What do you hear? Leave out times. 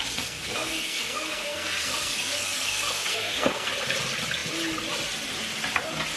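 Kitchen tap running into a sink while dishes are washed and rinsed by hand, with scattered clinks and knocks of crockery and a frying pan.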